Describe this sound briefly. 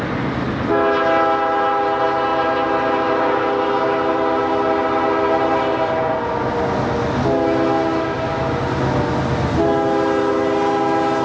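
Grade-crossing mechanical bell ringing rapidly and steadily, with the low rumble of an approaching CSX freight train.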